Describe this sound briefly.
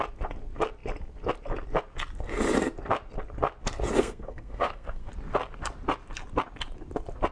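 Close-miked eating: chopsticks scraping and clicking against a ceramic bowl as mouthfuls of rice and lamb are shovelled in, with dense wet chewing and smacking clicks, and several longer noisy sucking sounds.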